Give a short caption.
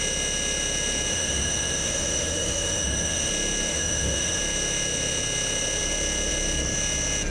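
The motor of a radio-controlled model aircraft, heard from its onboard camera: a loud, steady high-pitched whine.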